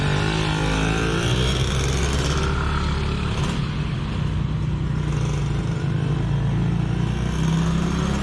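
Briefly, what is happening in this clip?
Road traffic: motor vehicles running and passing close by, with a steady low engine sound throughout and a few passes that rise and fall in pitch.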